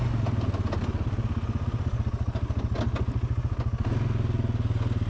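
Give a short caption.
Polaris Sportsman 570 ATV's 567cc single-cylinder four-stroke engine running under way, its pitch rising and falling again and again as the throttle is opened and eased.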